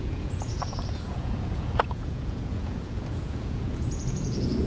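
A bird calling twice outdoors, each call a short run of high notes stepping downward, about half a second in and again about four seconds in, over steady background noise. A single sharp click comes about one and a half seconds in.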